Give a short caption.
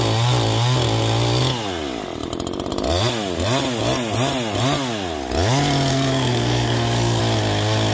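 Neo-Tec NH843 chainsaw, a two-stroke clone of the Husqvarna 543 XP, running at high revs as it cuts through logs. Several times its pitch drops and climbs back as the throttle is eased off between cuts and squeezed again.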